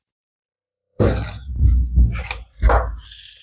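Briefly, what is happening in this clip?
Spatula working through a thick mixture in a plastic mixing bowl.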